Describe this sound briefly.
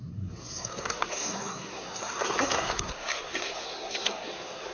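Outdoor river sound: shallow, slow water trickling and lapping.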